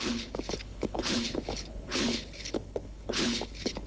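Slow footsteps on a stone floor, four heavier steps about a second apart with lighter scuffs and clicks between them.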